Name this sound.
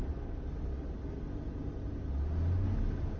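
truck engine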